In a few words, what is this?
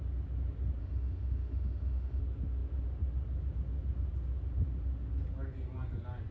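boat engine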